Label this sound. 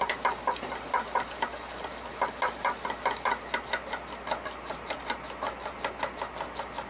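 paint stirring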